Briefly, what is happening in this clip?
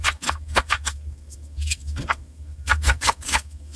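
Chef's knife chopping red onion on a wooden cutting board.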